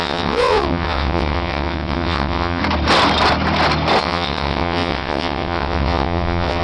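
A 4x4 working slowly over a rough trail, with many sharp cracks and knocks as the body rattles and brush scrapes and snaps against it, over a steady low engine hum. A short squeal rises and falls about half a second in.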